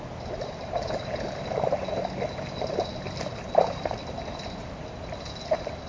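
A hooked catfish splashing and thrashing at the water's surface as it is reeled in to the bank: a run of irregular splashes lasting a few seconds.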